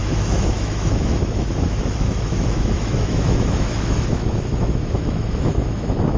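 Wind rushing over the microphone of a touring motorcycle at road speed, a steady loud buffeting with the bike's engine running underneath.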